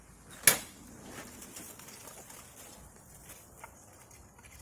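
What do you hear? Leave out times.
Chopi blackbirds fluttering their wings inside a wire birdcage as it is tilted and shaken to let them out, with rustling and rattling of the cage.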